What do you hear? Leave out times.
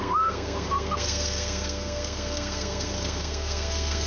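Crumbed duck breast strips sizzling in oil in a cast-iron frying pan.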